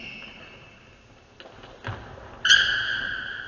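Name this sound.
sneaker squeak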